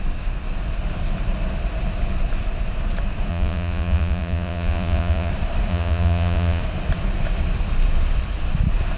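Wind buffeting the microphone as an uneven low rumble, over a steady outdoor background hiss.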